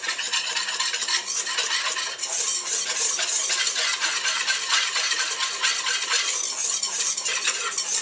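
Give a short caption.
Cocoa powder being sifted through a sieve over a stainless steel bowl.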